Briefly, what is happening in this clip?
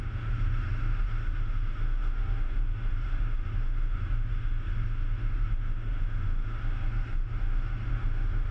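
Car engine pulling uphill.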